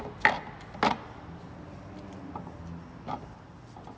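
A few sharp metal knocks and clicks as a camshaft is handled and set down into the bearing journals of an aluminium cylinder head, the loudest about half a second in and another about a second in.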